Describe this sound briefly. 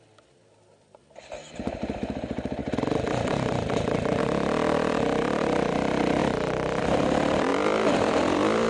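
KTM 450 XC-F dirt bike's four-stroke single-cylinder engine, heard from the rider's helmet.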